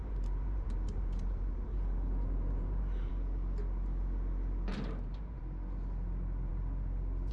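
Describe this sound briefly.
Crane truck's engine running steadily with a deep hum, while the outriggers are being set down.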